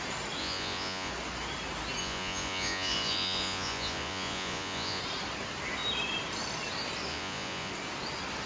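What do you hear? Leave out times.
Steady rush of a river flowing over rocks, with small birds giving repeated short, high chirps.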